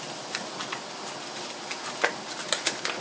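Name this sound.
pectin packet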